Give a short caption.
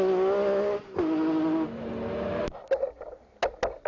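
MG Metro 6R4 Group B rally car's 3.0 V6 engine at full throttle.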